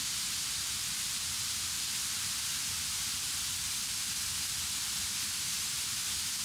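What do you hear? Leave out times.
Water from a small waterfall rushing and splashing over rocks: a steady, loud hiss.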